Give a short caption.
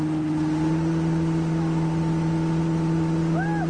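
Motorboat engine running steadily at towing speed, a constant low drone that shifts slightly in pitch a couple of times.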